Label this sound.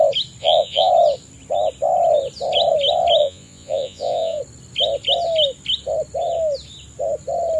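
dove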